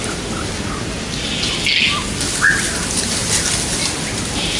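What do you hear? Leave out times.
A few short, high animal chirps and squeaks over a steady outdoor background.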